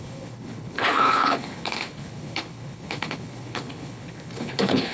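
HP OfficeJet Pro 8500 printer running its internal process after new printheads are fitted: a brief motor whir about a second in, then scattered mechanical clicks and clacks, the loudest cluster near the end.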